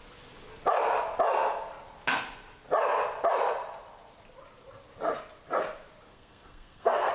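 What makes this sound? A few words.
dog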